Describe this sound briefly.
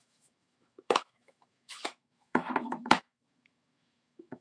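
Rubber-stamping supplies handled on a craft desk.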